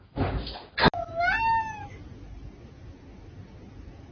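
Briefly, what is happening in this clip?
A few light knocks and a short, loud rustling thump.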